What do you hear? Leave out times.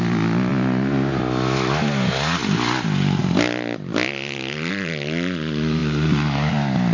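Motocross dirt bike engine revving hard, its pitch climbing and dropping over and over as the rider works the throttle and shifts around the track. A few sharp knocks cut through now and then.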